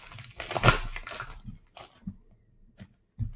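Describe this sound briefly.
Foil wrapper of a trading-card pack torn open.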